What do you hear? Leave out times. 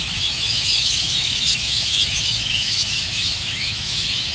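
A dense chorus of a large flock of birds, many chirping and calling at once.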